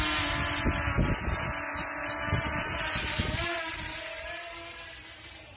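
DJI Mini SE quadcopter on Master Airscrew stealth propellers: the whine of its propellers fades away as it climbs, with wind buffeting the microphone in the first few seconds. The owner finds these propellers quieter than the stock ones.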